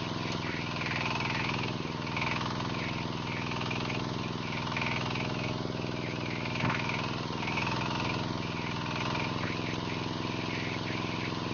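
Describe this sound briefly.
Zubr 12 hp walk-behind tractor's single-cylinder diesel engine running steadily under load as it pulls its trailer and driver up a slope.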